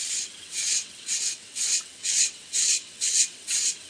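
Stainless steel knife blade shaving hair off a forearm: about eight short, faint scraping strokes, roughly two a second. The blade is sharp enough to shave right out of the box.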